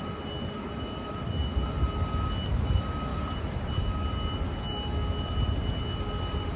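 Dense low rumbling noise that grows louder about one and a half seconds in, with a thin steady high-pitched tone held over it and a fainter second tone coming and going.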